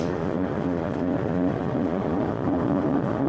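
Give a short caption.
KiHa 110 series diesel railcar's DMF14HZ diesel engine idling while the car stands still, a steady low hum heard inside the passenger cabin, with a couple of faint clicks.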